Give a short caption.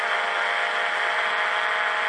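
Quadcopter drone's electric motors and propellers whining steadily in flight, heard up close from a camera mounted on the drone itself.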